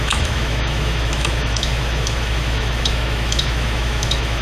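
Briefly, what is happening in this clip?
Scattered clicks of a computer mouse and keyboard keys, now single, now in quick pairs, over a steady low hum.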